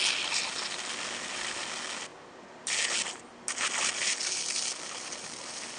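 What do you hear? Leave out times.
High-voltage arcs from a ZVS driver crackling across the charred surface of a CD, in bursts.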